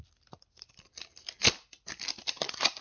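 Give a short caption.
A foil hockey card pack wrapper being handled and torn open.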